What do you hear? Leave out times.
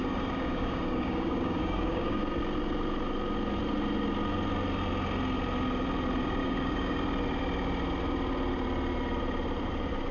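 A vehicle's engine running under way, its pitch rising and falling as engine speed changes.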